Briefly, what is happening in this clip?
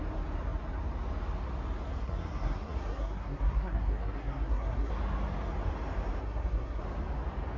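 Steady road traffic on a busy multi-lane highway: a continuous wash of cars and vans passing, with a deep rumble underneath.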